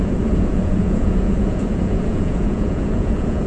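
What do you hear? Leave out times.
Coach engine and road noise heard from inside the cab while driving, a steady low drone.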